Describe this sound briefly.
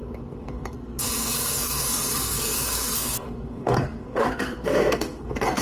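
Aluminium moka pot being handled and assembled.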